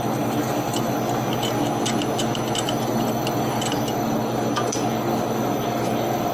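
Metal lathe running with a twist drill boring into a motorcycle crankshaft half: a steady hum with scattered light ticks and clicks, and a sharper click about five seconds in. The drill is passing through the keyway slot, where it tends to grab.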